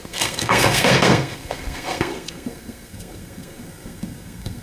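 A screwdriver being picked up from a tool shelf: a short clatter of a few sharp knocks, loudest about a second in, with one small click after it, then near quiet.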